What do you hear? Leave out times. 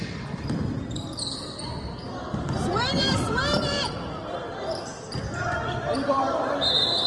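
Youth basketball game on a hardwood court.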